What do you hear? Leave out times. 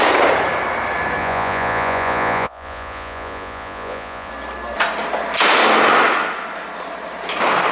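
Gunfire: a dense run of shots and bangs.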